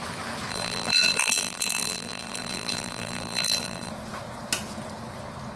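A metal ladle clinking and scraping against a wok as curry is stirred and scooped: a quick run of sharp, ringing clinks about a second in, then single clinks near the middle and a little later, over the faint bubbling of the simmering curry.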